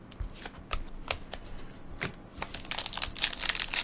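Trading cards handled with light scattered ticks and scrapes, then a foil card pack crinkling more densely as it is handled and opened near the end.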